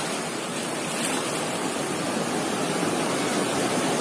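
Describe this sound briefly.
Sea surf washing up a sandy shore, a steady rush of breaking waves.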